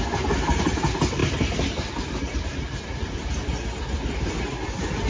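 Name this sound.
freight train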